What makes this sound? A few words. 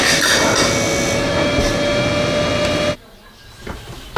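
machine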